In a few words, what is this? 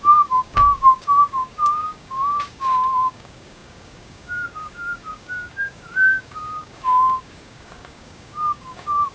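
whistling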